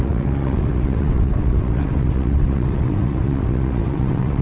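Steady low rumble of supermarket background noise, with a faint steady hum.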